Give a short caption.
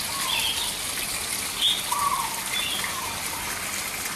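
Birds calling.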